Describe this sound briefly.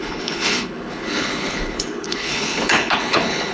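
Light clicks of bolt hardware being handled.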